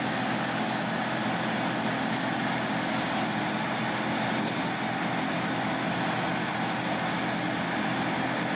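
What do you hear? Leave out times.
Towed wood chipper running loud and steady as brush is fed into its hopper.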